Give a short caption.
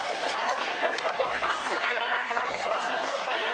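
Several people talking at once in a steady chatter of a party crowd, with no one voice clear enough to follow.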